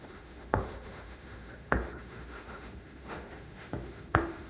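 Chalk writing on a chalkboard: faint scratching with a few sharp taps as the chalk strikes the board, the loudest near the end.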